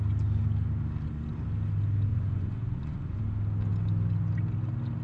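Transmission additive pouring from its can through a funnel into the filler tube, over a steady low motor hum.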